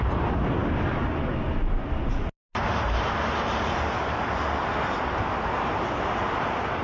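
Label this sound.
jet aircraft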